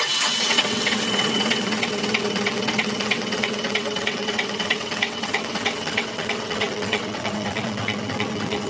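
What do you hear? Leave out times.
Yanmar 40 hp marine diesel starting from cold after preheating: a high steady beep.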